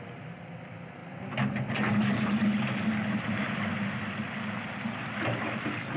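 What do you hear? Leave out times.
Kobelco SK200 crawler excavator's diesel engine running.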